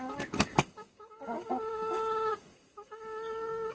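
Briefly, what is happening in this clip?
Chickens calling in a flock.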